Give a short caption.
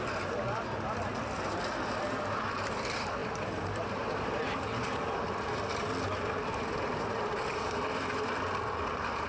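Banger-racing car engines running and revving, the pitch rising and falling again and again over a dense, rough mechanical noise.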